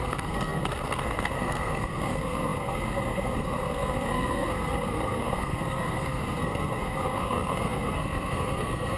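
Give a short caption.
Steady wind rushing over a camera mounted on a moving road bike.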